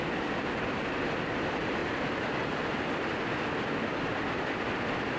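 Heavy rain pouring onto a pond's surface: a steady, even hiss.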